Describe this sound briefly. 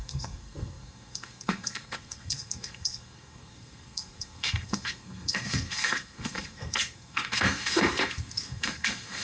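A kitten pawing at a ball inside a small plastic box and sliding the box over a wooden floor: irregular clusters of clicks, knocks and scrapes, with quieter gaps between bouts.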